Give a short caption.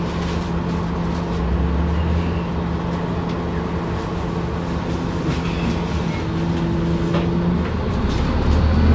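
Scania N230UD five-cylinder diesel engine of an Alexander Dennis Enviro 400 bus, heard from inside the cabin. It idles steadily.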